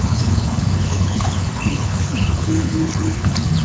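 Small birds chirping in short scattered calls over a steady low rumble.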